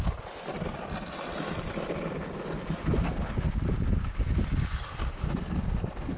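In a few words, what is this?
wind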